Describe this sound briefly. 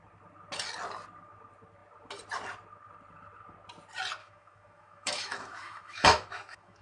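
Spatula stirring a thin, watery curry gravy in a nonstick pan.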